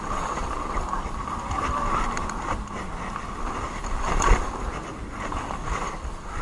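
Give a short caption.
Haibike Sduro electric mountain bike descending a dirt and gravel trail: steady rolling noise from the tyres and rattling of the bike, with sharp knocks over bumps.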